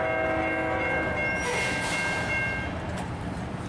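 A multi-note horn holds a steady chord. Its lower notes drop out about a second in and the rest stop about two and a half seconds in, with a brief rush of noise around one and a half seconds in.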